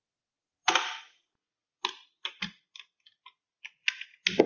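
The round air cleaner cover on a Bobcat engine being released and pulled off its housing. It comes free with a sharp snap about half a second in, then a string of lighter clicks and knocks, fuller near the end, as the cover is worked off.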